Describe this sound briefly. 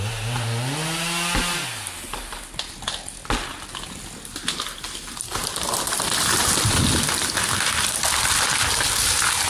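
Husqvarna 572 XP chainsaw running and revving.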